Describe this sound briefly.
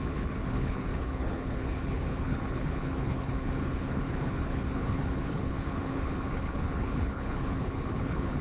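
BMW G 310 GS's 313 cc single-cylinder engine running at a steady highway cruise under heavy wind rush. Its note holds level.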